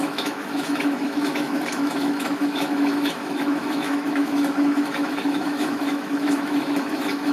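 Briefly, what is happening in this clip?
A small motor or pump humming steadily at one low pitch, with fine irregular crackling over it.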